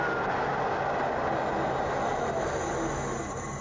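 Lathe running at high speed with a polished acrylic pen blank spinning on the mandrel, a steady mechanical noise with a low hum that fades near the end.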